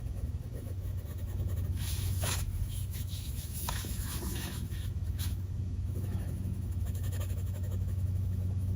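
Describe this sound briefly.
Coloured pencil shading on coloring-book paper: faint, soft scratching with a few louder stretches of strokes, over a steady low hum.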